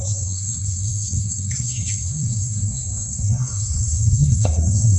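Steady, unbroken high-pitched trill of insects, with a low hum underneath and a faint tick or two.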